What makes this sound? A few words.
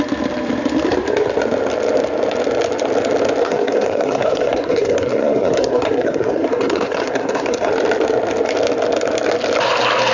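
blender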